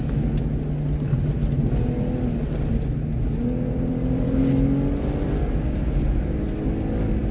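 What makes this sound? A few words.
car engine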